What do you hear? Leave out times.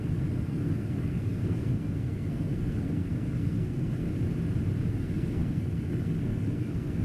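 Boeing 777-200ER cabin noise on approach: a steady low rumble of engines and airflow, heard from a window seat over the wing.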